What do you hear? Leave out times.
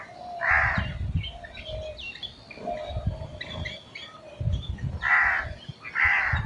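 Birds calling: loud, harsh calls in bunches of two or three, with fainter chirps and twitters between them.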